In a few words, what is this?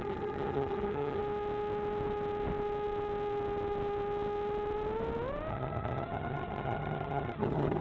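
quadcopter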